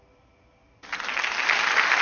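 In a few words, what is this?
applause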